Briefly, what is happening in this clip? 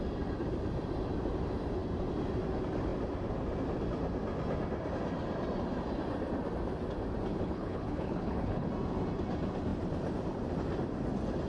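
Freight locomotive air horn at a grade crossing: a short blast.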